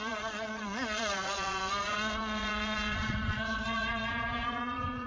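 Enforcer Stingray RC hydroplane's motor whining at speed. Its pitch wavers about a second in, then dips slightly and holds steady, with wind rumbling on the microphone in the second half.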